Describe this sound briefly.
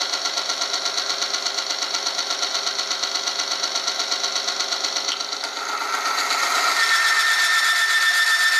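Oil film tearing test machine: a few metal clicks as the lever arm is fitted.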